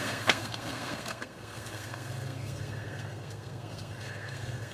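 Rustling and a few sharp clicks for the first second or so, then a steady low hum with a few short, faint bird calls.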